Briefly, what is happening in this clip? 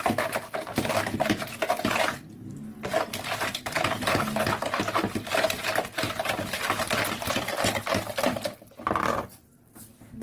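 Hand whisk beating a runny egg, sugar and oil mixture in a mixing bowl: fast clicking and scraping strokes against the bowl and a wet slosh.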